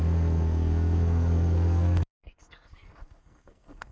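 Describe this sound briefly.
Side-by-side UTV engine running under load while driving over a rough dirt track, its pitch shifting a few times with the throttle.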